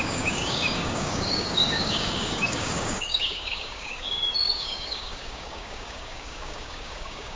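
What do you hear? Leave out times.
Outdoor ambience: a steady hiss with birds chirping in short, scattered calls throughout.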